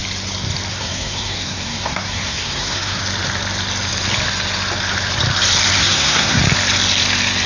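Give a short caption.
Raw chicken pieces sizzling as they fry in hot oil in a wok.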